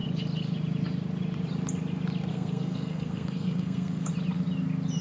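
Birds chirping in quick series of short, repeated high notes, over a steady low hum.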